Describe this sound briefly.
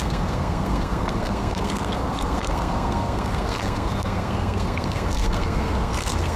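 Siberian husky eating a whole raw mackerel: irregular crunching bites and wet chewing, with sharp clicks scattered through.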